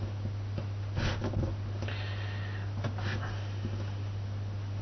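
Soft rustling and light scraping of a stack of paper sheets being rolled around a wooden dowel, in a few short bouts about one, two and three seconds in. A steady low hum runs underneath.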